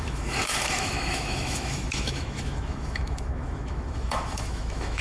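A few sharp, separate footsteps on a hard stairway, four in all and irregularly spaced, over a low steady rumble.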